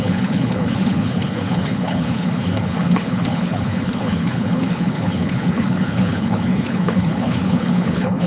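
Jeep Liberty's engine and tyres droning steadily, heard from inside the cabin while driving slowly on a snow-covered road.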